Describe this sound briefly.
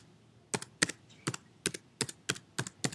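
Typing on a computer keyboard.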